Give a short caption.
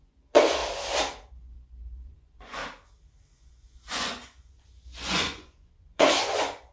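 Metal putty knife scraping across a wall, spreading a thin skim coat of wet joint compound.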